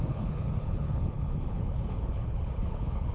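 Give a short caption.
A small 97cc motorbike engine running while being ridden, over a steady rush of road and wind noise.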